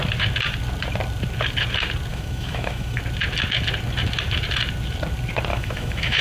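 Australian Shepherd puppy rummaging with her nose in a plastic dog puzzle toy for treats: many small irregular clicks and taps on the plastic, over a steady low hum.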